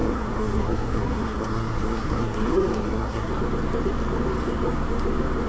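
Steady low hum of room equipment, with a few faint scattered clicks.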